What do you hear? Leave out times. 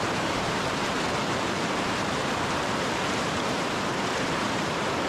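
Fast mountain river rushing over rocks: a steady, loud, even wash of water noise with no breaks.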